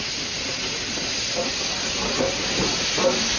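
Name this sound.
steam locomotive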